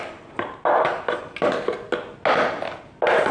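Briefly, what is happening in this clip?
Spatula scraping and knocking against a clear plastic food-processor bowl, scooping thick, creamy frozen banana-coconut ice cream out into a plastic container.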